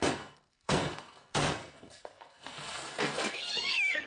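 A baseball bat smashing a crashed RC plane's balsa and foam airframe: a few sharp cracking impacts in the first two seconds, followed by crunching and scattering debris. Near the end a long high cry falls in pitch.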